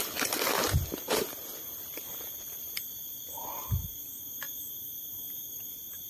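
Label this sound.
rustling vegetation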